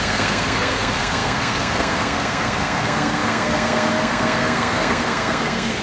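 Old double-decker bus engine running as the bus comes along a wet street, under a steady hiss.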